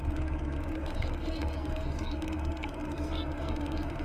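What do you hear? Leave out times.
Car driving at road speed, heard from inside the cabin: a steady low drone of engine and tyre noise, with a few sharp clicks scattered through it.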